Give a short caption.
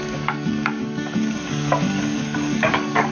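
Onion and minced garlic sizzling in oil in a nonstick frying pan.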